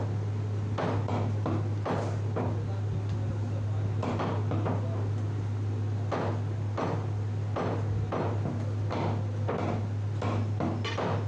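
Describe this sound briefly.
A heavy meat cleaver chops through goat ribs into a wooden chopping block, cutting them into rib chops. The chops are sharp and come at an uneven pace, often in quick pairs, with short pauses between them. A steady low hum runs underneath.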